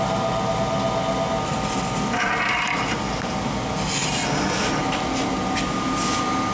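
A brief scraping rub from handling on the paper-lined floor of a leopard gecko's enclosure, about two and a half seconds in. It sits over a steady low hum, with a few faint clicks after it.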